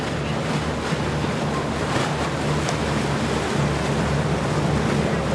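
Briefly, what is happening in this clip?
Quad Mercury Racing 400 outboard motors on a Streamline 45 center-console boat running steadily: a low drone over the rush and splash of water along the hull and wake.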